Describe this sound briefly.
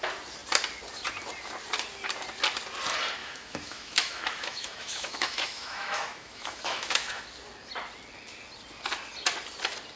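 Paper rustling and crackling, with scattered sharp clicks at an irregular pace: paper ballots being handled during a vote count.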